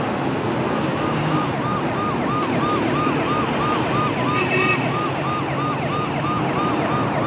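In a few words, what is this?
siren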